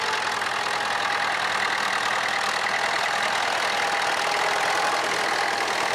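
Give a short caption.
Vintage tractor engine labouring steadily as it pulls a plough through the ground, with a wavering whine over the drone.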